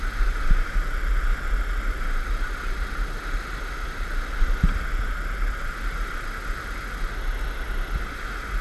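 Steady rushing of river whitewater rapids, with a low rumble on the microphone underneath and a soft knock about four and a half seconds in.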